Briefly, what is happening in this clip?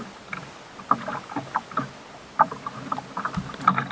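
Irregular knocks, taps and splashy slaps around a small outrigger fishing boat as a handline is hauled in and a triggerfish is brought aboard, over a soft steady hiss of sea and wind.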